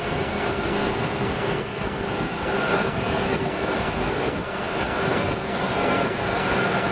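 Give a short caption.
Steady heavy-vehicle rumble at low speed: a loaded logging truck's diesel engine running right alongside, with tyre and road noise.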